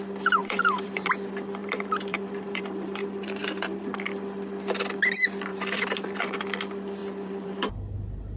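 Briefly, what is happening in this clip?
Brown beech mushrooms being pulled apart by hand on a cutting board.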